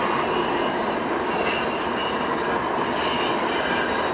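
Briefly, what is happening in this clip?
Freight cars of a mixed freight train rolling past at speed: a steady rumble and clatter of steel wheels on the rails.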